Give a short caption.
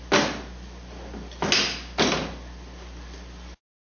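Hand tools knocked down and picked up on a workbench: two light clicks.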